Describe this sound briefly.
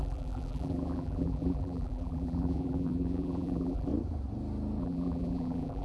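ATV (quad bike) engines running over a rough off-road track, the revs repeatedly rising and falling as the throttle is worked.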